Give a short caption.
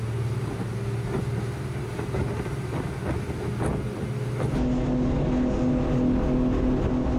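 Motorboat engine running steadily under way, a low even drone with wash and wind noise.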